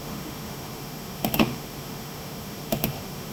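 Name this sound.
computer mouse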